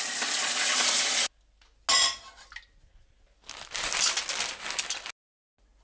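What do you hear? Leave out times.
A steel pot handled on a gas hob.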